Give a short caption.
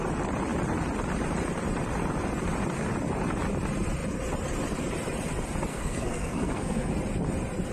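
Steady wind buffeting the microphone on a moving motorcycle, with the rush of engine and road noise underneath.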